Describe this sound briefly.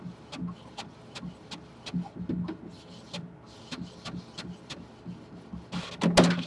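Inkjet printer printing a colour page.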